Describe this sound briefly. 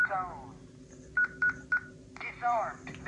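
Honeywell Lyric alarm panel touchscreen keypad beeping on each key press: four short, identical beeps at one pitch, the last three in quick succession, as the code is entered to cancel the alarm.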